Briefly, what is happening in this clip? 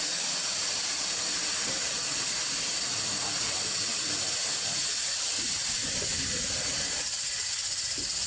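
Abrasive belt of a pot inside-sanding machine grinding the inside of a spinning die-cast aluminium pot.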